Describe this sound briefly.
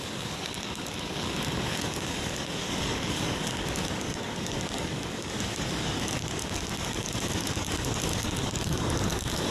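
Campfire of dry sticks and leaves catching alight: crackling with scattered sharp pops that come thicker and louder as the flames take hold, over a rushing noise that swells with it.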